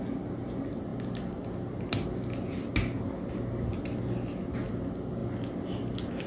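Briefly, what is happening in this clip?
Plastic action figure being handled and posed.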